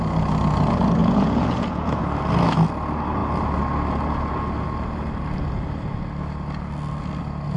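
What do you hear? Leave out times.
Toro Power Clear 518 ZR single-stage snowblower's small four-stroke engine running under load as it cuts through deep, thick snow, its pitch wavering and dipping as it bogs and recovers.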